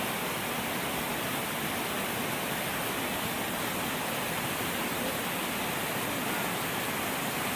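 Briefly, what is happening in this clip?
A small waterfall pouring down a sloping bedrock slide in a creek: a steady, unbroken rush of water.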